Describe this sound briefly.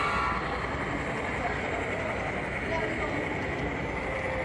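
Background chatter of a crowded exhibition hall, with HO-scale model trains running on a club layout.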